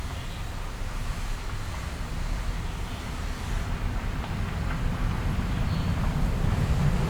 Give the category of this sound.
Soundscapes > Urban